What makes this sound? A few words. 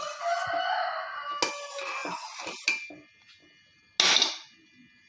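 spoon and pot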